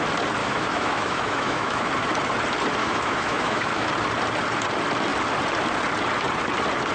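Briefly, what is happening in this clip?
Steady rain falling, a faint, even patter.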